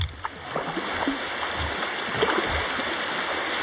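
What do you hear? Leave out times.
Little Wolf River water rushing past the boat, growing louder as the current picks up ahead of the rapids.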